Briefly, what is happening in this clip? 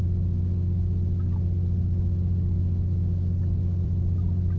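Steady low hum, unchanging throughout, with a few faint scattered ticks above it.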